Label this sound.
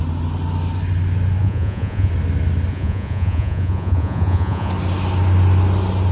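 engine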